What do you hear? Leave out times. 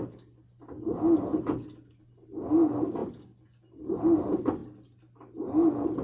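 Samsung washing machine in its wash cycle, water and a wet comforter sloshing in the drum.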